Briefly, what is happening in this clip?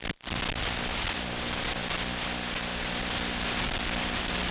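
Audio from an FPV quadcopter's analog video link.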